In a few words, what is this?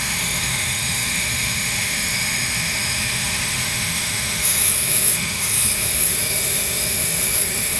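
rotary tool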